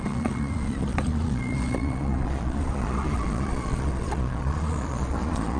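Outdoor background noise in a car park: a steady low rumble, with a few faint clicks.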